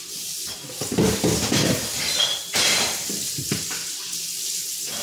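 Dishes, pans and utensils clattering and knocking, a run of handling noises between about a half and three and a half seconds in, over a steady sizzle of sweet potato fries frying in a skillet.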